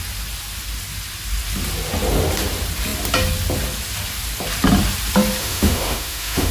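Cuttlefish sizzling in a hot metal frying pan while a wooden spatula stirs and scrapes them, with a couple of sharp taps of the spatula on the pan about two and a half seconds in.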